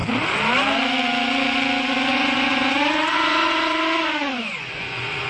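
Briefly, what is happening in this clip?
Five-inch FPV quadcopter on a 3S battery, its brushless motors whining from the onboard camera, the pitch rising and falling with the throttle.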